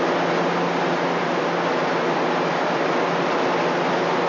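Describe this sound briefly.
Restored Jenny explosion-proof exhaust fan running steadily: the electric motor's hum under the rush of air from the spinning blades.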